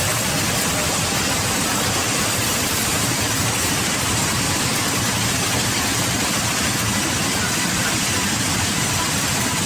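Large vertical band saw running in a sawmill, a steady, even machine din as wood is fed through the blade.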